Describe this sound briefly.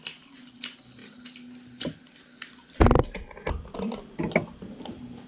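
Close-miked chewing and wet mouth sounds of a person eating pancakes, with many small clicks throughout.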